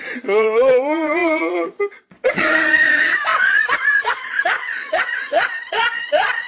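Loud laughter. After a short silent gap comes one wavering, drawn-out laugh. From about two seconds in it turns into a run of short, repeated laughs, about two or three a second.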